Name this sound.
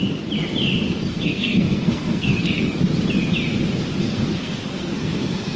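thunder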